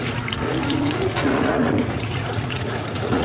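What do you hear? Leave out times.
Water running from a tap in a thin stream into a concrete sink basin, a steady splashing pour.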